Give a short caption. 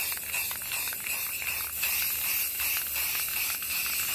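Aerosol can of yellow spray paint hissing as a first coat goes onto a metal license plate.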